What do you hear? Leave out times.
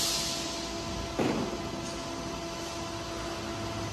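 PET preform injection moulding machines running, a steady machine hum with held tones.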